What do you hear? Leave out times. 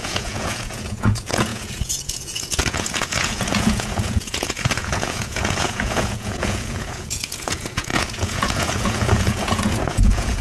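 Hands crushing and crumbling reformed gym chalk: dense crunching and crackling of powdery chalk, with frequent sharp snaps as pieces of block break.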